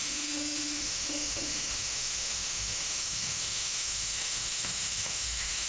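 Grated carrots frying in ghee in a non-stick frying pan: a steady sizzle as a wooden spatula stirs and turns them, with a few light scrapes against the pan.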